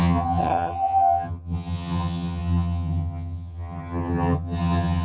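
Lion roaring: a loud low roar at the start, followed by two quieter rumbling roars.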